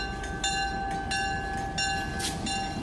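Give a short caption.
Diesel locomotive's engine rumbling as it rolls slowly past.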